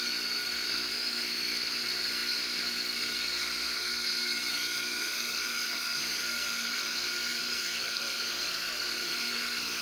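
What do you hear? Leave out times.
Electric grinder running steadily, a constant high whine with no change in speed or load.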